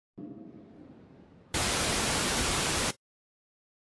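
Dead silence broken by a faint sound, then a loud burst of harsh static lasting about a second and a half that cuts off suddenly: an audio dropout and glitch in the stream's sound feed.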